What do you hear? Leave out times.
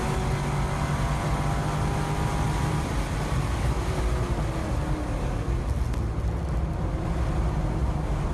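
C5 Corvette Z06's V8 heard from inside the cabin on track, rising and falling in pitch as it pulls through the corners.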